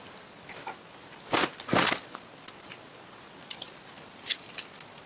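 Cold, brittle paper birch bark cracking and tearing as it is pulled off the trunk: two short, loud tearing crackles about one and a half seconds in, then a few faint ticks.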